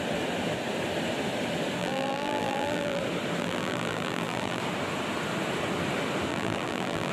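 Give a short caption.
Heavy rain pouring down steadily in a loud, even hiss.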